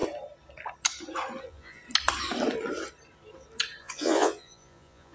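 Close-up eating sounds: slurping noodle soup and chewing in irregular wet bursts, with a few sharp clicks in between.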